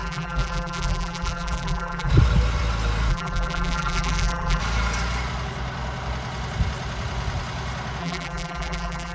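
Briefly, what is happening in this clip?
Massey Ferguson tractor's diesel engine running steadily under load while pulling a mounted plough, growing louder as the tractor comes closer.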